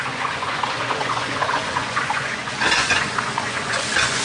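Hot oil bubbling and crackling steadily around a whole red snapper deep-frying in a wok. About two and a half seconds in, louder sizzling bursts with spatula strokes begin as French beans are stir-fried in a second wok.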